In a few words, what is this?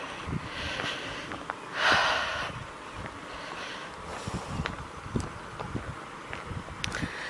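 breathing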